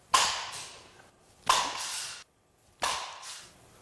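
Softball bat striking soft-tossed softballs three times, about a second and a half apart: sharp cracks, each followed by a short echo.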